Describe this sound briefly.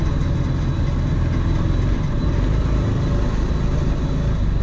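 Quadcopter's brushless motors and propellers buzzing loudly and close up, as heard from a camera mounted on the frame. The pitch slides up and down as the throttle changes in flight.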